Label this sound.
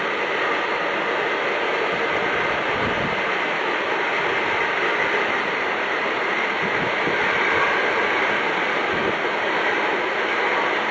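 wind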